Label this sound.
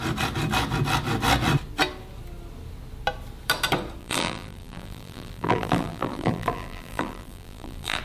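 sandpaper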